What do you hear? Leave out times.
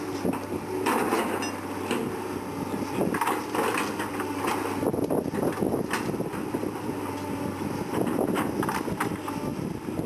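Komatsu PC220 hydraulic excavator's diesel engine running steadily under load, with frequent sharp cracks and knocks as the bucket tears through brush and branches.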